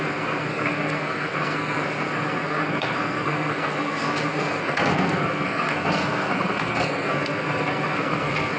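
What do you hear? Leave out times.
Steady running hum of a horizontal milling machine, with sharp metallic clinks of a wrench on the cutter arbor and nut.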